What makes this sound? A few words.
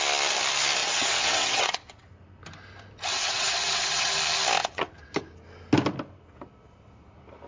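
power tool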